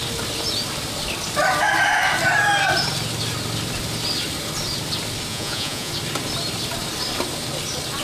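A rooster crowing once, starting about one and a half seconds in and lasting about a second and a half, the loudest sound here, over faint bird chirps.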